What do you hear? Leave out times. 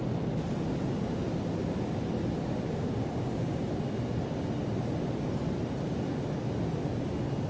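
Steady, even rushing noise of factory machinery and air handling around a tortilla production line, with no distinct beat, knocks or clear tones.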